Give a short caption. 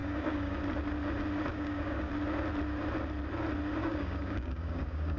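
Racing hydroplane's engine running flat out, heard from on board over a heavy low rumble.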